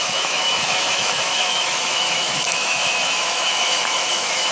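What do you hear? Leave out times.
Model steam locomotive running along its track: a steady whirring hiss with a few faint clicks.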